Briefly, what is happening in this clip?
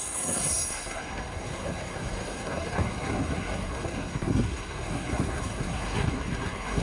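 Diesel engine of an Iveco side-loader garbage truck, growing louder as the truck approaches.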